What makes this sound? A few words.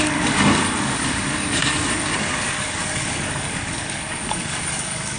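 traffic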